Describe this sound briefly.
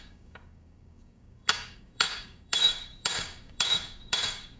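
Hammer tapping on a steel shaft in a cast-iron lathe apron, driving it out of its bore.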